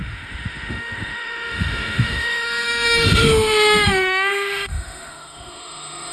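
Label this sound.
RC airplane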